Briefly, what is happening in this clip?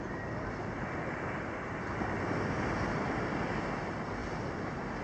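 Small waves breaking and washing up a sandy beach.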